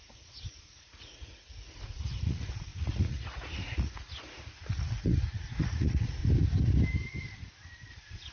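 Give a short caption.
Footsteps on soft dirt and the rumble of a hand-held phone's microphone being carried, as irregular low thumps.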